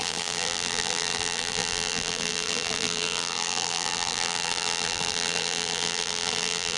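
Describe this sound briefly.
One-step hot-air brush hair dryer running on its high setting while it is drawn through hair: a steady rush of air with a constant motor whine.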